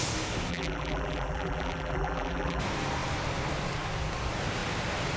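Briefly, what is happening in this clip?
Steady rushing noise of traffic on a flooded freeway: tyres on the wet road and water spraying up as vehicles drive through the flooding, heard from inside a car.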